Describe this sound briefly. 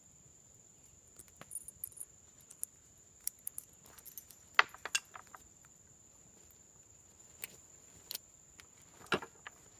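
Camp gear being handled: a canvas bag's buckle unfastened, the bag rummaged through and a metal canteen in a cloth cover pulled out, giving scattered sharp clicks, knocks and canvas rustles. A steady high insect drone runs underneath.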